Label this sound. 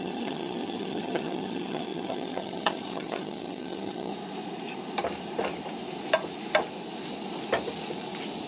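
camp stove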